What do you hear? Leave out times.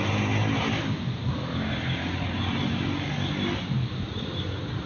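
Road traffic rumbling steadily.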